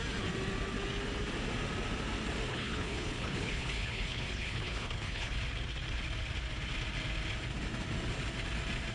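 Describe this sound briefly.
Sport motorcycle engine accelerating.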